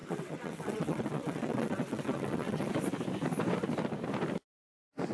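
Wind buffeting the microphone on the open deck of a moving tour boat, over the boat's running noise. The sound drops out completely for about half a second near the end.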